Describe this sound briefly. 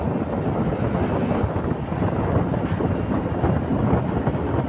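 Motorcycle riding along a road, its engine running under a heavy rush of wind buffeting the microphone in gusts.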